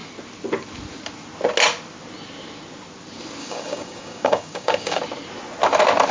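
Scattered light taps and clicks as cookies are rolled in a glass bowl of powdered sugar and set down on a wire cooling rack. There is one sharp click about two seconds in and a cluster of small knocks near the end.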